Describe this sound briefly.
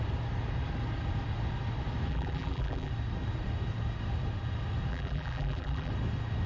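A Honda 400X's parallel-twin engine running steadily while riding, under a constant rush of wind and road noise.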